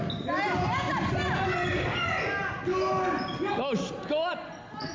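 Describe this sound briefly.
Basketball game in a large gym: a basketball bouncing on the hardwood court as players dribble and run, with voices of players and spectators calling out over it, echoing in the hall.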